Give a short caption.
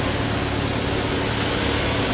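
Road traffic: cars passing close by, over a steady low engine hum.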